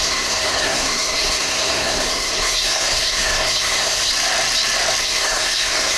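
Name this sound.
lathe polishing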